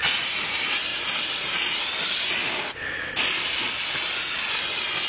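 Aerosol can of starting fluid sprayed into a lawn mower engine's open air intake to prime it for a cold start: two long hissing sprays of about two and a half seconds each, with a short break about two and a half seconds in.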